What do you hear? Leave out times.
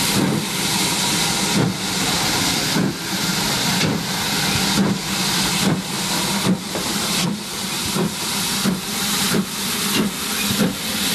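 GWR small Prairie 2-6-2 tank locomotive 5526 standing with a loud, steady hiss of escaping steam.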